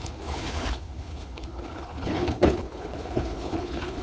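Radio-controlled scale crawler (Element RC Enduro with a Hobbywing Fusion 1800kv brushless motor) creeping over leaf litter: a faint wavering motor whine with rustling, and one sharp knock about two and a half seconds in.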